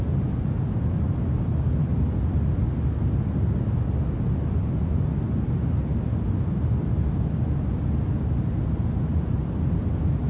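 Steady soft noise, deep and even, with most of its weight in the low end and only a little hiss up top.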